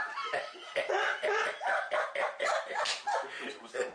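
Men laughing heartily in quick, repeated bursts, with one sharp slap about three seconds in.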